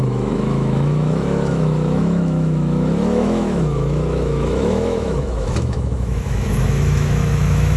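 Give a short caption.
Polaris RZR side-by-side's turbocharged twin-cylinder engine running at low speed.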